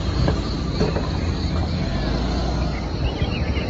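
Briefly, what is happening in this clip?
Rural outdoor ambience.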